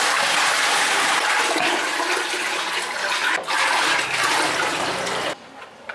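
Water poured from a plastic bucket into a plastic basin, splashing as it fills. The pour dips briefly about three and a half seconds in and stops near the end.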